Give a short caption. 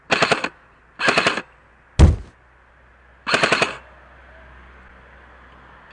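Airsoft electric rifle (Specna Arms SA-A08 AEG) firing three short full-auto bursts of rapid clicks.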